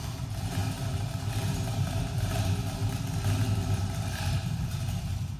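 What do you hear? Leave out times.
Overhead electric chain hoist motor running steadily with a low hum while it lifts the suspended aluminum boat hull.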